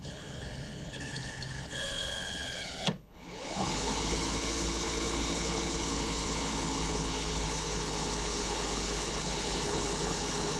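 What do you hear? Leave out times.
Small CNC lathe turning a Delrin bar.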